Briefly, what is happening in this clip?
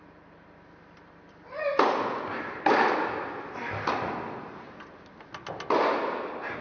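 Tennis ball struck back and forth by racquets in a rally on an indoor clay court.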